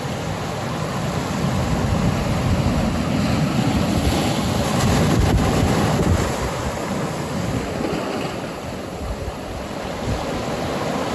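Ocean surf breaking on a shore of rough black lava boulders: a steady wash of water that swells to its loudest about halfway through as a wave crashes among the rocks, then eases back.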